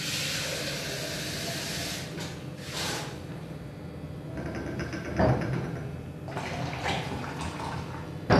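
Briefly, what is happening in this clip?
Hot water being poured from a plastic pitcher into a plastic bin around small yogurt jars, splashing in spells.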